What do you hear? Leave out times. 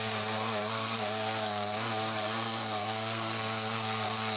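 Small air-cooled engine of a CY50 mini tiller running steadily under load as its four rotary blades till and weed the soil, its pitch wavering slightly as the load changes.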